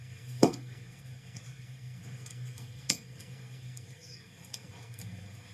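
A few sharp clicks from handling a homemade bow sander while a sanding strip is clamped into its wooden end block: a loud one under half a second in, another about two and a half seconds in, a faint one near the end. Between them, near silence with a low steady hum.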